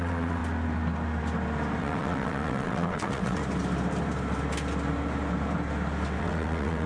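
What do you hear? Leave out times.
Peugeot 106 race car's four-cylinder engine running hard under load, heard from inside the stripped, roll-caged cabin.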